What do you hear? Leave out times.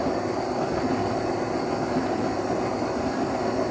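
Electric stand mixer's motor running steadily, its dough hook turning through flour and water to knead bread dough.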